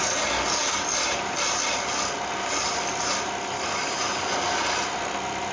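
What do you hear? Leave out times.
A hand-held chisel cutting a spinning wooden spindle on a wood lathe: a hissing scrape that comes in uneven spells with short lulls, over the steady hum of the running lathe.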